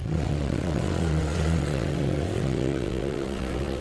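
A motor vehicle engine running steadily at low revs, a loud even hum whose pitch eases slightly lower over the seconds.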